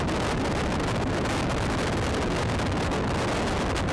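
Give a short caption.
Loud, steady wind rush on the microphone of a camera riding on the open bed of a moving flatbed truck, mixed with the rumble of the truck driving along.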